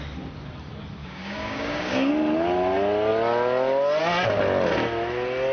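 A car accelerating hard. Its engine note climbs steadily for about three seconds and drops sharply at an upshift, then climbs again before a second shift near the end.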